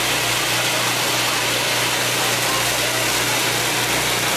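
Hand-held fountain firework jetting a column of sparks, burning with a steady, loud rushing hiss that does not break or change.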